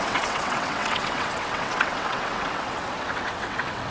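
Steady outdoor background hiss with a few faint clicks.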